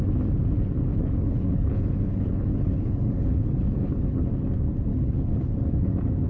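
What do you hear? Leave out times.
Inside the cabin of a 2001 Saab 9-5 Aero on the move: its turbocharged four-cylinder engine running under a steady road and tyre rumble, with a few short knocks.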